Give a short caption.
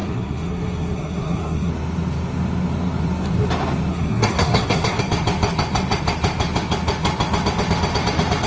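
Tata Hitachi crawler excavator's diesel engine running under load while its hydraulic rock breaker hammers a rock face. The breaker fires rapid, evenly spaced blows in several bouts separated by short pauses.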